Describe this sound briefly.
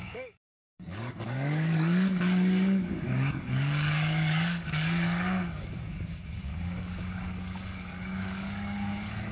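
Off-road 4x4 engines revving hard, their pitch rising and falling again and again as the vehicles work through rough scrub.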